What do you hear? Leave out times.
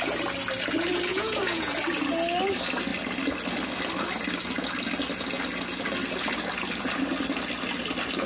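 Water pouring from a filter return pipe and splashing steadily into a pond.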